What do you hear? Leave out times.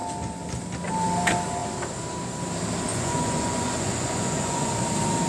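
MTR Tsuen Wan Line electric train braking to a stop at a station platform, heard from inside the car.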